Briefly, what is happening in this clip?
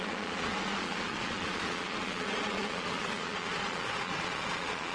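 LOVOL RG108 tracked rice combine harvester running: a steady, loud diesel engine hum with mechanical clatter from the tracks and threshing machinery.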